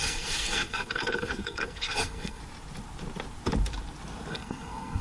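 Hands working a heater core line fitting and its plastic retaining clip: scattered small clicks and rattles, with one sharper knock about three and a half seconds in.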